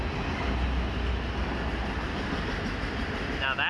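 Loaded autorack freight cars rolling past close by: a steady rumble of steel wheels on rail, heavy in the low end.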